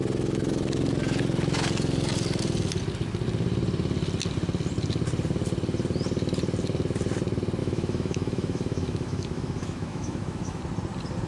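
A motor vehicle's engine running with a steady low drone that fades away about two and a half seconds in, leaving a quieter background with a few sharp clicks and short high chirps.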